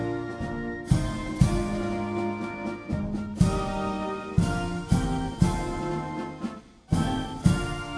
Court-St.-Étienne, Belgique - Franco-Belge Ceremony
A ceremony called Franco-Belge (France-Belgium), honoring the memory of the Bruile-Saint-Amand French fighters deceased at Court-St-Etienne. Fanfare is playing Brabançonne and Marseillaise, the two hymns.
Court-St.-Étienne, Belgium, 19 May